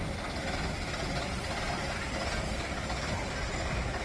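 Vintage London bus running: a steady, even engine and road rumble, with no single knock or change standing out.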